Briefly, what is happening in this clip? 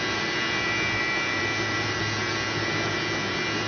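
Electric beard trimmer buzzing steadily as it cuts the neckline hair below the beard.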